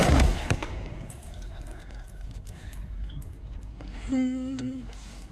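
A sudden burst of metal chain jangling and scuffling, about a second and a half long, as a body drops to a stone floor. Near the end, a woman begins humming a low tune.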